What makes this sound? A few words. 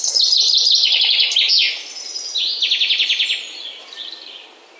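songbird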